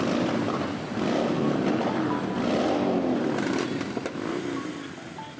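Harley-Davidson V-twin motorcycle engines running, with the revs rising and falling; the sound grows quieter over the last second or two.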